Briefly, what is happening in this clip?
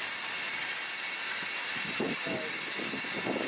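Freight train of coal hopper cars rolling past, a steady noise of steel wheels on rail.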